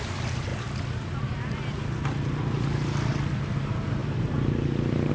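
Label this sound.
engine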